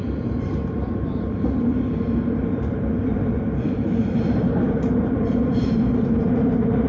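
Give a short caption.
Vienna S-Bahn electric train running, heard from inside the carriage. A steady rumble of wheels on rail grows gradually louder, with faint steady whining tones above it.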